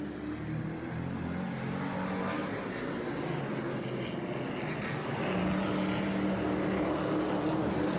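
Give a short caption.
A pack of super truck race trucks running at racing speed around a short oval.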